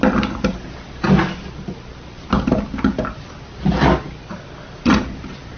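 Raw carrot sticks dropped by hand into a slow cooker's crock onto sliced potatoes. They make a string of about eight short, irregular knocks and clatters.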